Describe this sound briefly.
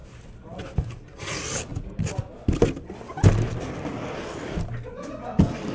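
Cardboard shipping case being opened and handled.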